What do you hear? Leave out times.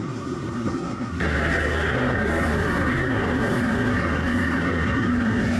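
Boat motor running steadily at speed while crossing the lake.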